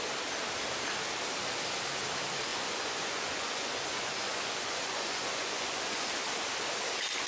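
Steady, even hiss with no clear pitch or rhythm, like outdoor ambience or noise on the recording, with a quick cluster of sharp clicks near the end.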